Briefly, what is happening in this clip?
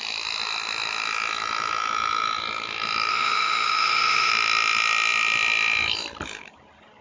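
Pneumatic hand-engraving handpiece running under foot-pedal air control, driving a graver through a cut in a metal plate: a steady high buzz with an airy hiss.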